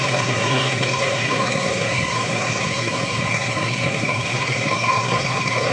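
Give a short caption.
Electric benchtop scroll saw running steadily, its motor driving the blade up and down at a set speed, giving a steady hum with a higher whine over it.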